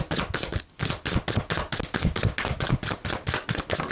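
A deck of cards being shuffled by hand, one packet dropped onto another: a fast run of soft slaps at about eight a second, with a brief pause about a second in.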